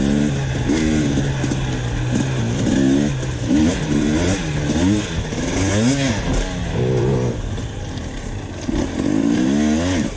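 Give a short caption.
KTM off-road dirt bike engine under riding load, revving up and down over and over as the throttle is worked, its pitch rising and falling with each burst.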